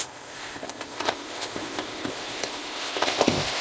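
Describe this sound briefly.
Inside a car in a Christ car wash, a steady low hum gives way to a rising wash of water and polyethylene brush strands sweeping across the car's side and window. The sound grows steadily louder.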